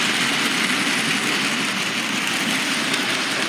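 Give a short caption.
Model trains running along the layout's track: a steady rushing whir of motors and wheels, with a couple of faint clicks.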